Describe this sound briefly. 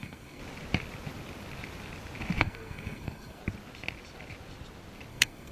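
Honeybees buzzing around an open hive.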